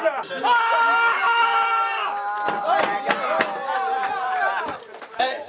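A group of men chanting and shouting together, with long held shouted notes and a few sharp claps in the second half.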